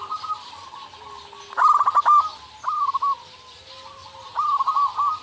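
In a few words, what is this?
dove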